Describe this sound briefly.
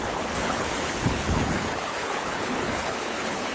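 Fast water rushing and churning as whitewater through a concrete channel, a steady, unbroken rush.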